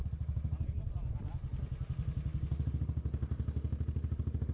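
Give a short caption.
Royal Enfield motorcycle engine running at low speed with an even pulsing beat, the bike rolling slowly.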